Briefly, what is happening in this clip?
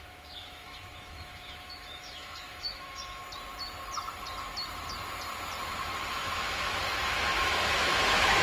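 Birds singing in quick runs of short falling notes.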